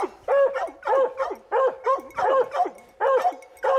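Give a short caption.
Hunting hounds barking at a treed mountain lion.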